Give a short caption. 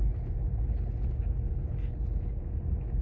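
Car driving on a town street, heard from inside the cabin: a steady low rumble of engine and tyres with a faint steady hum.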